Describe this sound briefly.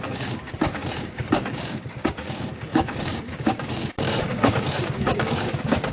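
Vintage Takahashi Seisakusho Karui-shiki stationary oil engine running, its large flywheels turning slowly, with a steady rhythm of knocks from each firing and the moving crank.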